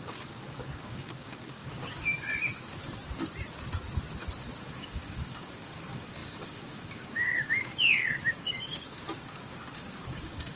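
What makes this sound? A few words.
bird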